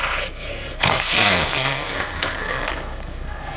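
A breathy sigh about half a second in, its voice dropping in pitch, with a few light clicks of a plastic toy figure being handled on a plastic playset.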